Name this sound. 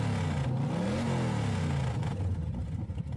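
motorcycle engine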